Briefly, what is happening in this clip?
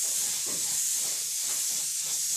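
Compressed-air paint spray gun hissing steadily as it lays down a thin coat of epoxy primer, with a faint steady low hum underneath. The hiss starts abruptly.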